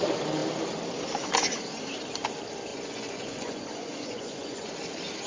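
Craft knife scratching as it cuts a paper stencil on a cutting mat, starting with a short squeaky scrape, then quiet scraping with a couple of small clicks.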